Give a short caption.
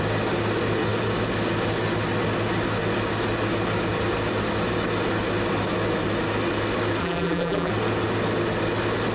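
In-car sound of a club race car's engine held at steady, low revs, a constant drone with no rising or falling, as the car cruises at caution pace behind the safety car.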